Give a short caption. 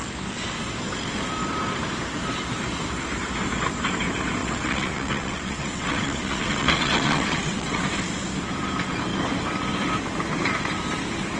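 Heavy diesel machinery working: a Caterpillar 320D crawler excavator, a Cat bulldozer and a dump truck running together. A reversing alarm beeps in two short spells, and there are a few knocks and clanks.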